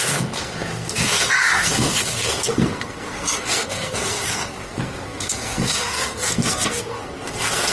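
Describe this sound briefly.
A cloth rubbing and wiping over a rusty metal stove and its iron stand in quick, irregular scrubbing strokes.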